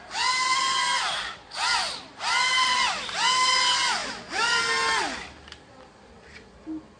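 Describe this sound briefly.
Small electric propeller motors of a toy RC motorbike drone whining, revved up and back down in about six short bursts as the throttle is worked.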